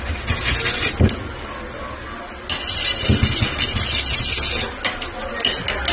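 A metal scraper blade rasping over a varnished wooden cabinet door, scraping off built-up grime in strokes. Sharp clicks and knocks come as the blade catches and taps the wood, the loudest a little under a second in.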